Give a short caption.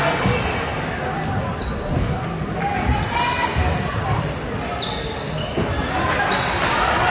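A basketball dribbling on a hardwood gym floor, with sneakers squeaking briefly several times, over spectators' indistinct chatter echoing in the gym.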